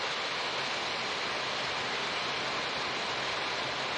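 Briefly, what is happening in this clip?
Steady wind rush over an action camera's microphone on a moving motorcycle, a Yamaha MT-09 Tracer cruising at road speed, with the engine only a faint steady hum beneath the wind.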